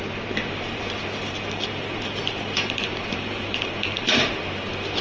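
Cardboard retail box of a phone charger being handled and opened by hand: light scattered clicks and taps of fingers and flaps on thin card, with one much louder sharp click a little under four and a half seconds in as the box is opened.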